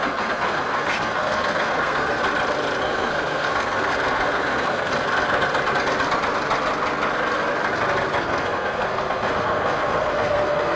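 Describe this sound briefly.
Victoria Vicky IV moped's small single-cylinder two-stroke engine idling steadily.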